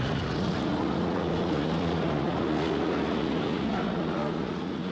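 Porsche 917's flat-12 racing engine running loud at high, fairly steady revs.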